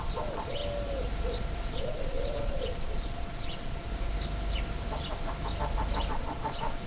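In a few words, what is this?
dove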